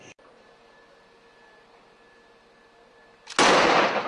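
Fast-draw revolver gunfire: after a quiet wait, a sharp, loud shot comes about three and a half seconds in and rings on briefly.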